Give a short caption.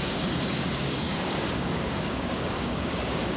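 Freight train of autorack cars rolling past close by: a steady, loud rumble of steel wheels on rail, with clicks at the rail joints.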